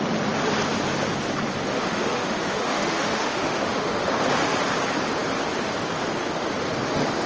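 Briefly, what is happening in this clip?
Rough inlet water: waves and surf washing steadily, with wind buffeting the microphone and a low hum of boat engines underneath.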